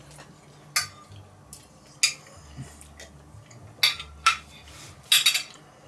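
Cutlery clinking and scraping against a plate while eating: about six sharp, irregularly spaced clinks, the loudest cluster about five seconds in.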